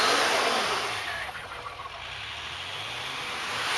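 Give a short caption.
Land Rover Discovery 3 powering up a snowy track.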